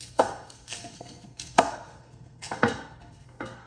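A kitchen knife chopping through a bundle of asparagus stalks onto a wooden cutting board, trimming off the woody ends. There are several separate, unevenly spaced strikes, the loudest a little under two seconds in.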